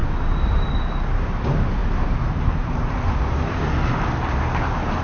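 Otis traction elevator running: a steady low rumble and hum of the car travelling, with a single click about one and a half seconds in and a hiss building in the last couple of seconds.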